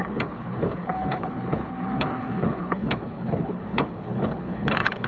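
Raindrops ticking irregularly in a heavy thunderstorm, over a steady low hum. A single steady tone sounds for about a second and a half, about a second in.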